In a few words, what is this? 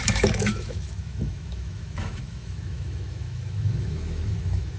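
kitchen tap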